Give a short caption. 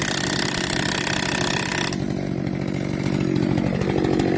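Chainsaw running at full throttle with its bar buried in the felling cut of a thick tree trunk, cutting steadily.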